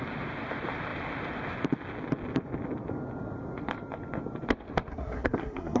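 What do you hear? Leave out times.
Fireworks display: aerial shells bursting in rapid, overlapping succession, a dense run of bangs and crackling pops with no pause.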